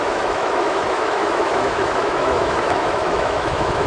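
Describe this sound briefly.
Shallow river water rushing over a stony riffle: a steady, even rushing.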